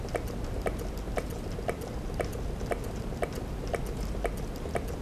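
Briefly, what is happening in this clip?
Meccano-built model Stirling engine running.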